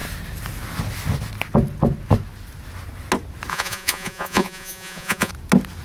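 A gloved hand knocking and snapping icicles off an ice-glazed edge: a run of sharp, separate cracks and softer taps, about six strong ones, stopping shortly before the end.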